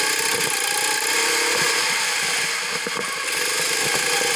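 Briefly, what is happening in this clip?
Go-kart engine heard from the driver's seat while lapping, its pitch climbing on the straights and dropping off into the corners again and again.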